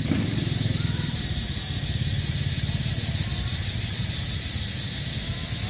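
A small engine running steadily, with insects trilling in rapid even pulses over it. A single sharp click about a third of a second in.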